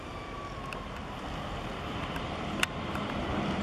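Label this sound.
traffic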